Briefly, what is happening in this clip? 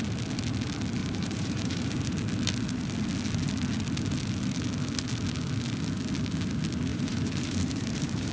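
A wood fire burning: a steady low rumble of flames with many scattered sharp crackles and pops.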